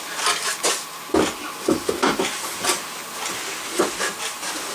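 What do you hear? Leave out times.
Irregular knocks and clicks of flat-pack games-table panels being handled and fitted together by hand.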